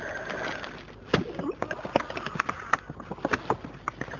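Handling noise close to a clip-on lapel microphone: a faint rustle, then from about a second in a run of irregular sharp clicks and crackles.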